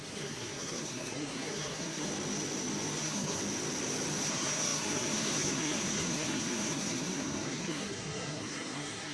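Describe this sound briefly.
Jet airliner engines running on an airport apron.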